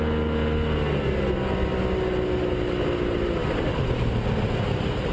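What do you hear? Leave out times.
Evinrude outboard motor running steadily at speed over rushing wake water.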